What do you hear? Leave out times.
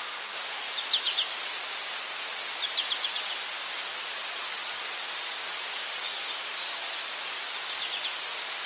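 Insect chorus: a steady high-pitched buzz and a pulsing trill.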